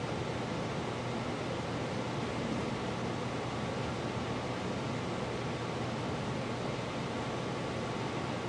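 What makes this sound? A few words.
room noise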